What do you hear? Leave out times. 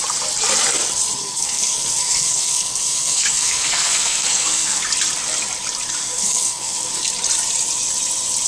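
Kitchen faucet running into a plastic bowl in the sink while a hand swishes shrimp around in the water to rinse them.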